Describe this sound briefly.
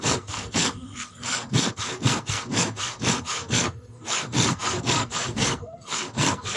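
Handsaw cutting through a rough wooden plank in quick, even back-and-forth strokes, with a few short pauses.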